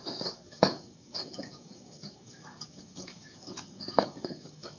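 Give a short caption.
Scattered light clicks, clinks and knocks from hands handling a metal CVT clutch bell and a strip of abrasive cloth on a concrete floor.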